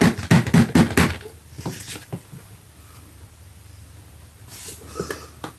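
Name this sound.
rubber stamp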